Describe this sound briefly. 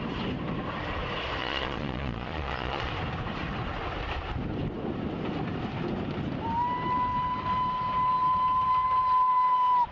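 Two steam locomotives double-heading a passenger train past at speed, a heavy rumble of exhaust and running gear.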